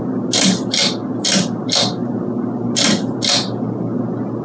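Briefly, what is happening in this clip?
Hunter Claymore ceiling fan running at medium speed with a faint steady motor hum.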